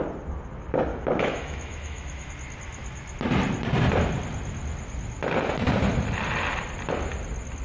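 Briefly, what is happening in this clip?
Aerial firework shells bursting overhead.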